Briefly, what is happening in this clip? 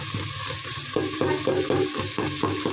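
Tomato-and-spice masala sizzling in hot oil in a metal pot while a steel spoon stirs it, with frequent clicks and scrapes of the spoon against the pot. This is the bhuna stage, where the masala is fried until the tomatoes soften and break down.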